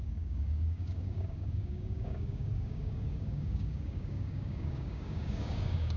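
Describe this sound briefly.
1963 Pontiac Star Chief's 389 V8 with Powerglide automatic, heard from inside the cabin while driving.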